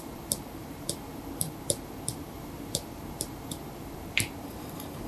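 Camera shutter clicking about ten times at uneven intervals, sharp and light, over a near-silent background.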